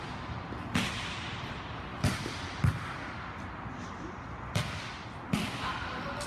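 Volleyballs being struck and landing on the sport-court floor: about seven sharp slaps and thuds, irregularly spaced a second or so apart, with the loudest about two and a half seconds in, each ringing briefly in a large, echoing hall.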